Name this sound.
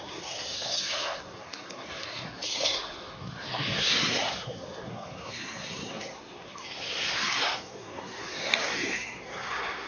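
waves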